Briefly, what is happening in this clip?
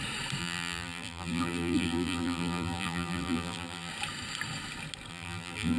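A scuba diver breathing underwater, heard through a GoPro's housing: a hiss on each inhale through the regulator.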